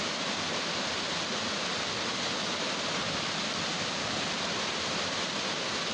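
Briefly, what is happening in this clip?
Rushing mountain creek tumbling over rocks.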